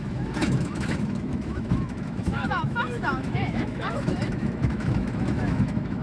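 Wooden roller coaster train running along its track: a loud, steady rumble with wind buffeting the microphone and a few clatters in the first second. Short high-pitched cries from riders come through the middle.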